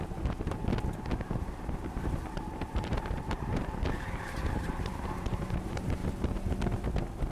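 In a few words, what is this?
race car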